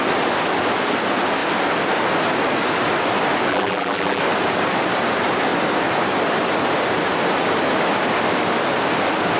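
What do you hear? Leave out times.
Steady rushing of a mountain stream tumbling over rocks and small cascades in a narrow limestone canyon.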